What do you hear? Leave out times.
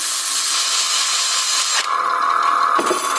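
Wood lathe spinning up with a rising motor whine.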